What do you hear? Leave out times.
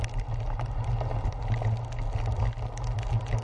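Steady, muffled low rumble of wind and wet road vibration, picked up by an action camera sealed in its waterproof housing on a bicycle's handlebars while riding through heavy rain. Many small irregular ticks, as of raindrops striking the housing, run through it.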